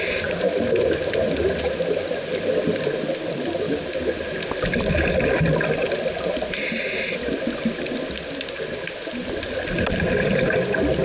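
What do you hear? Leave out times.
Scuba regulator breathing underwater.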